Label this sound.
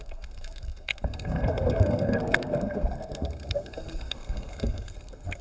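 scuba bubbles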